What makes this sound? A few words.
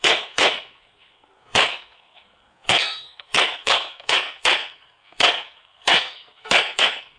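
pistol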